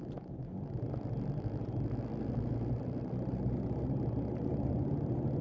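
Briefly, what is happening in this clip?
Truck's diesel engine and road noise heard from inside the cab as it pulls onto the highway and gathers speed.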